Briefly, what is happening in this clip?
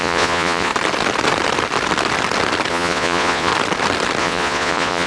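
Rain falling on a tent's flysheet, heard from inside the tent.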